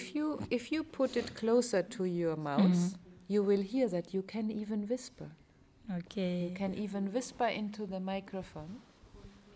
Tusimpe Pastoral Centre, Binga, Zimbabwe - how the BaTonga women produce millet flour...
our training of detailed descriptions continued with Julia Mumpande, Zubo's community based facilitator for Siachilaba, who describes here how the Batonge women plant and harvest the traditional staple grain millet (zembwe), how they pound and then grind it on a stone...